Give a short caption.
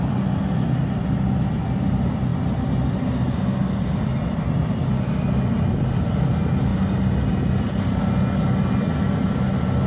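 Tractor engine and its PTO-driven OMARV TER 190 Extra grass mower running together, a steady loud drone with a high whine over it.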